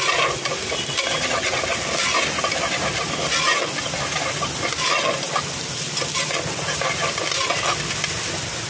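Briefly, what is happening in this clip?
A flat metal spatula scraping, clinking and turning egg rice around a large aluminium pot, in a rapid irregular run of scrapes, over a steady sizzle of the rice frying in masala.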